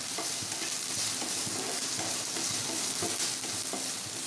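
Chopped onion sizzling in hot oil in a frying pan as it is sautéed, with a utensil scraping and knocking against the pan at irregular intervals while it is stirred.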